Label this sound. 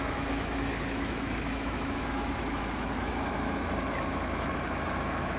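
truck engine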